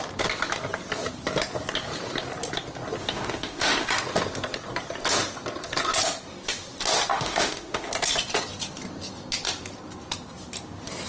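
A small die-cutting machine running a plate sandwich with a metal butterfly die and cardstock through, then the plastic cutting plates and die being lifted apart and set down: a run of irregular clicks and knocks, the sharpest in the middle of the stretch.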